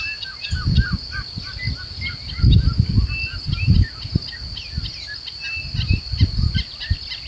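A flock of ducks calling with many short, high calls, over a steady high insect drone. Low rumbling noise on the microphone comes and goes and is loudest about two and a half seconds in.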